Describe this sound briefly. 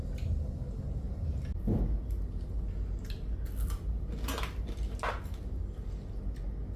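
Chopsticks and bowls clinking and tapping now and then as people eat, a few sharp clinks.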